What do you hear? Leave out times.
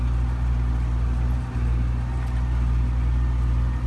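Belarus MTZ 820 tractor's four-cylinder diesel engine running steadily under load while pulling a seven-disc plough, heard from inside the cab.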